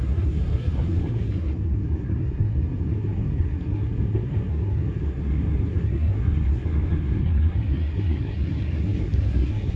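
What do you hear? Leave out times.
Airliner cabin noise heard from a window seat in flight: a steady, loud low rumble of the jet engines and airflow, with a fainter even hiss above it.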